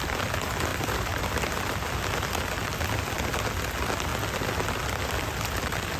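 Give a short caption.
Steady rain pattering on a tent tarp, an even hiss full of small drop ticks.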